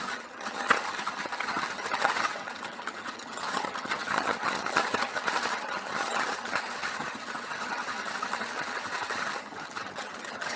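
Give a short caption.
Zip-top plastic bag crinkling and rustling as chicken pieces are shaken and squeezed in batter inside it, in surges that rise and fall.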